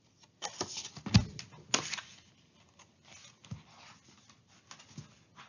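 Paper pages of a picture book being turned and handled: a burst of rustling and crinkling about half a second in with a dull thump, then faint, scattered rustles.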